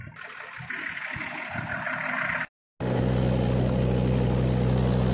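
Wind buffeting the microphone in an uneven rush, then, after a sudden cut, a semi-truck's diesel engine running at a steady speed with an even, low hum.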